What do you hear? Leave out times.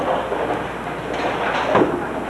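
Bowling alley din: steady background chatter of many voices, with a few sharp knocks of balls and pins from the lanes.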